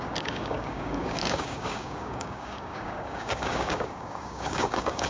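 Scattered small clicks, knocks and rustles of a landing net and fishing tackle being handled on a fishing platform while a fish is unhooked, busiest near the end, over quiet outdoor background.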